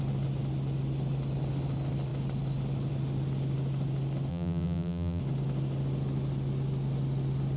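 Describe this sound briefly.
Helicopter in flight heard from inside the cabin: a loud, steady drone with a strong low hum held at one pitch.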